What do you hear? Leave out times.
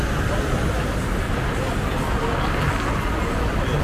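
Busy city street ambience: a steady low rumble of passing traffic with indistinct voices of people nearby.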